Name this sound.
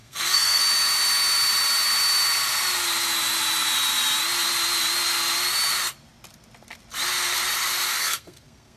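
drill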